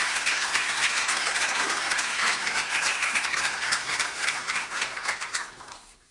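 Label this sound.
applause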